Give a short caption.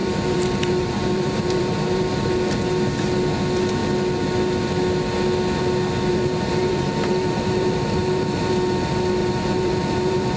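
Cabin noise of an Airbus A320-232 taxiing on its IAE V2500 engines: a steady rumble with two constant whining tones, unchanged throughout.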